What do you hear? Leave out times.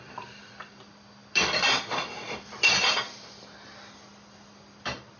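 Dishes and cutlery clinking and clattering as they are handled while loading a dishwasher. The clatter comes in three or four short clusters with quiet gaps between.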